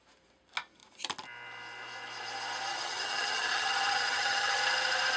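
Drill press switched on with a couple of clicks about a second in; its motor spins up, a whine rising in pitch over a steady hum, growing louder and then running steadily at speed.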